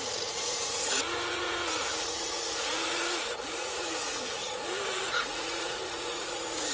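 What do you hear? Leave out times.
Electric motors of a Huina 1593 remote-control excavator whining as the boom and bucket move.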